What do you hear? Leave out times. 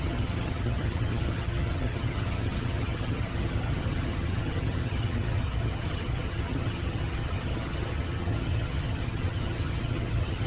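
Steady low rumble of an idling engine, with a deep hum that holds throughout.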